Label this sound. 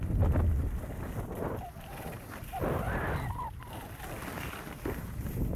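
wind noise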